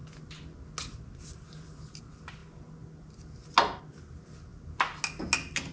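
Small scattered clicks and scrapes of a hand pick tool prying at an old crankshaft rear main seal, with a sharper click about three and a half seconds in, over a low steady hum.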